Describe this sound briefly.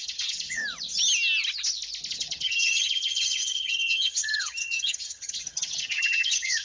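A dense, continuous chorus of many small songbirds chirping and twittering rapidly, mixed as a bird-luring (pikat) recording. A short held whistle recurs a few times, and now and then a single whistle drops in pitch.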